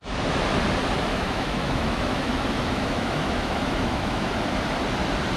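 Steady rush of a rocky mountain stream and small cascade pouring into a natural pool. The sound cuts out for a moment just after the start, then runs on evenly.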